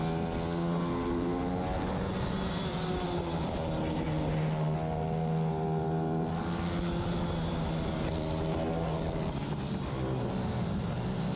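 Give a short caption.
Pit bike's single-cylinder four-stroke engine being ridden hard on a race track, its pitch climbing through the gears and dropping back sharply several times when braking and shifting down for corners.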